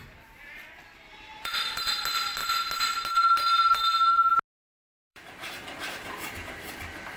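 Hand tools breaking up a concrete floor: a heavy steel digging bar and a hammer strike again and again, with metallic clinking and a steady ringing tone. After a short break, quieter metal clatter follows.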